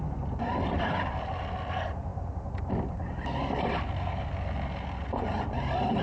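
Radio-controlled scale monster truck running on a dirt track: its motor whines up and down in pitch, strongest near the end, with several sharp thuds of the truck landing and knocking over the ground.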